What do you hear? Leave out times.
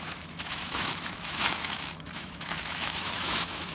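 Brown kraft packing paper crumpling and rustling in irregular bursts as it is pulled by hand out of a cardboard box.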